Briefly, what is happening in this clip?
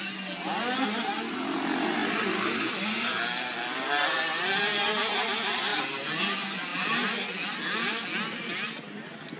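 Small mini motocross bike engine revving hard and easing off again and again, its pitch rising and falling with each burst of throttle.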